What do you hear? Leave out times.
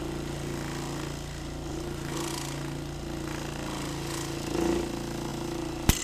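Conair electric shoe shiner's motor running with a steady hum, its red buffer spinning against the wax-layered toe of a leather shoe.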